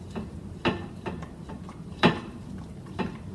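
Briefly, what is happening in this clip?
Dog licking a dinner plate in a dishwasher's lower rack.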